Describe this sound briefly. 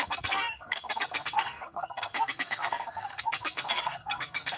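Rail-type waterbird calling.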